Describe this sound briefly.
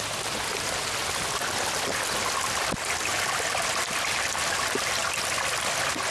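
Steady rain with drops pattering close by, and rainwater trickling and gurgling over stones where it runs down the trail.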